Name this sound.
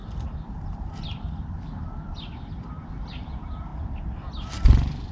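sparrow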